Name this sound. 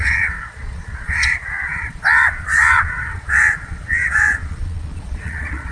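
shrike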